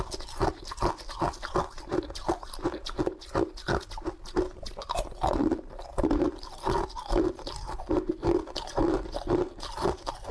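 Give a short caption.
Hard clear ice cubes crunched and chewed close to the microphone.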